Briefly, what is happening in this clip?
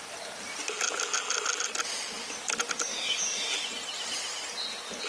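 Camera's zoom motor running in three short bursts of rapid, even ticking, with a couple of sharp clicks between them.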